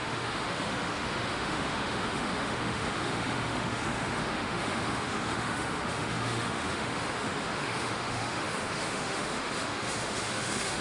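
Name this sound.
bicycle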